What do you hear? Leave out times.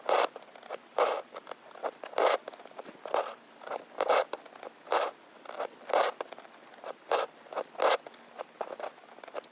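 Hand-embroidery needle piercing fabric stretched taut in an embroidery hoop, with the thread drawn through after it.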